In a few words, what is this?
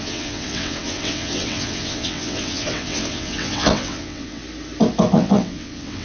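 water tap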